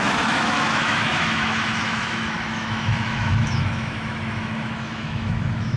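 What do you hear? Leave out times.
A vehicle passing on the road.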